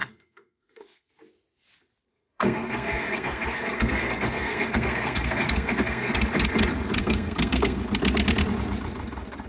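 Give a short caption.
A few faint clicks.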